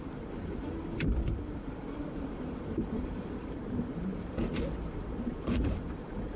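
Kitchen knife cutting an onion on a wooden chopping board: about six separate knocks of the blade reaching the board, spaced irregularly, the loudest about a second in.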